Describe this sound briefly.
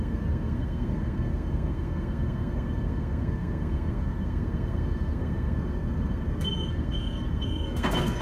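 Steady low rumble of a Class 170 Turbostar's inline-six turbo diesel heard inside the passenger cabin.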